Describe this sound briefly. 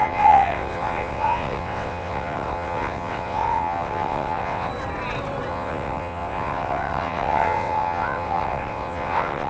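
Voices of a roadside crowd, many people talking and calling out at once with no single clear speaker, over the steady low noise of a slow-moving vehicle.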